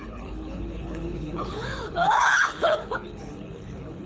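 A person's loud, brief vocal outburst about two seconds in, followed by a second shorter one, over low background voices.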